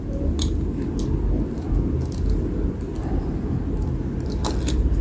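A few faint, sharp clicks of small plastic toy parts and joints being handled and moved on a Transformers figure, scattered irregularly over a low steady room hum.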